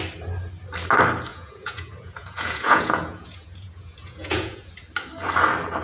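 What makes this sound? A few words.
wood filler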